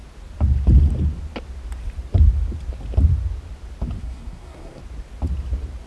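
Paddle splashes and water slapping and gurgling against a Walker Bay Airis inflatable stand-up paddleboard as it is paddled, in irregular splashes every second or so, over a steady low rumble.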